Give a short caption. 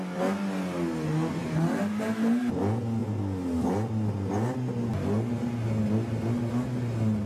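Alfa Romeo 146's engine revved over and over.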